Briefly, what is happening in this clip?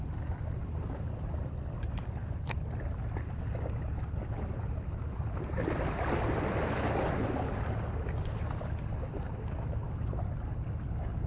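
A steady low hum under the wash of water around a small boat on the sea.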